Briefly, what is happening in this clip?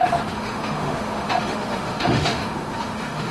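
Irregular metal clinks and knocks as a clutch-pack part is rocked back and forth and spun to drop onto its splines inside a 4L60E/4L65E automatic transmission case.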